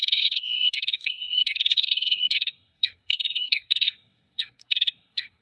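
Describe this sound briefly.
Prenjak (prinia) calls, the agitated 'ribut' calling used as a lure to draw in wild prenjak: quick, sharp chattering phrases repeated in dense runs.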